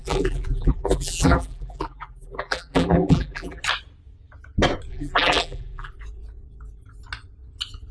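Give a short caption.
Hands handling a MacBook Air's plastic power adapter, its cord and the cardboard box tray and folder: irregular knocks, clicks and rustles.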